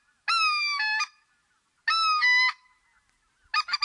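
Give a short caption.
Goose call blown to lure flying geese.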